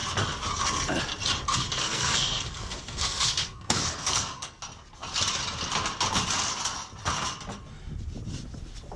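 Winch hauling a wrecked Jeep onto a trailer: continuous mechanical grinding with many short metal clanks and scrapes.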